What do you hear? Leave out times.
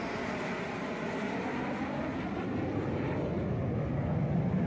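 Dassault Rafale fighter jet passing low overhead on its landing approach, its twin turbofan engines making a loud jet rumble.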